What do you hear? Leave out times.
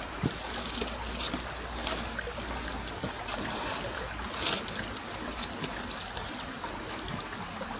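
Shallow mountain stream babbling steadily over rocks and boulders, with a few brief sharper splashes now and then.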